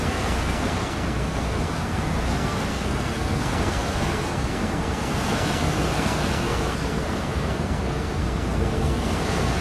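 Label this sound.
waves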